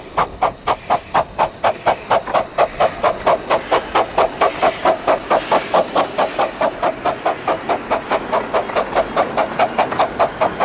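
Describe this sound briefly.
15-inch gauge steam locomotive pulling a train away.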